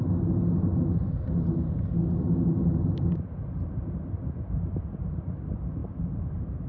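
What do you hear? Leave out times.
Road noise inside a moving car's cabin: a steady hum of engine and tyres with a low drone.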